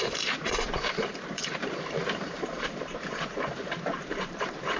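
A person eating a bite of fried fish: a few soft clicks and rustles in the first second and a half, then faint chewing.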